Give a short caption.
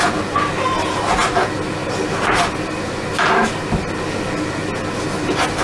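Kitchen knife cutting tomatoes on a plastic chopping board: half a dozen irregular sharp knocks and taps, a few of them close together.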